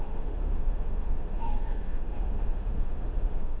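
Motorhome driving slowly, heard from inside the cab: a steady low rumble of engine and road noise.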